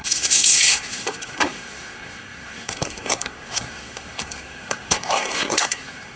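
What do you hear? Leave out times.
A metal tin can being handled and opened, with sharp metallic clinks and scrapes of a spoon against the can.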